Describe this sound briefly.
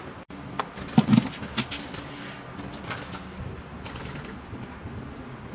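Scattered plastic clicks and knocks as a Kenwood sandwich maker's housing and cooking plates are handled and fitted.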